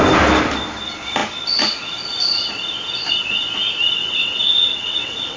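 A wooden cajon struck once with a thump about half a second in, then tapped lightly twice, while the player waits to start. Faint high chirping and a thin steady high tone run through the rest.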